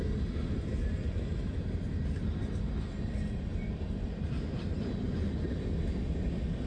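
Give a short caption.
Norfolk Southern freight train rolling past: a steady, loud rumble of the cars with wheels clicking over the rail joints and a faint wheel squeal.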